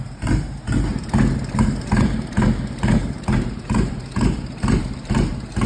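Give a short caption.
Kohler three-cylinder diesel engine from a Gravely JSV3000 side-by-side idling.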